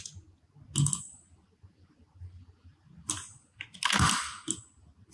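A handful of separate clicks from a computer mouse and keyboard, the loudest about three and a half seconds in, with quiet gaps between.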